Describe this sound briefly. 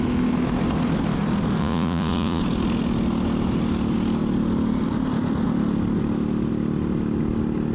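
Racing kart engine heard onboard at racing speed, a steady buzzing note whose pitch rises and falls a little with the throttle through the corners.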